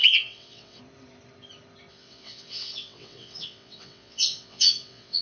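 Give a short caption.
Javan tesia singing.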